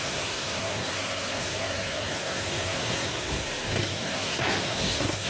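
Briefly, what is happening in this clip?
Canister vacuum cleaner running with a steady whining hiss as its hose nozzle is worked over fabric sofa cushions, with scattered light knocks from the nozzle.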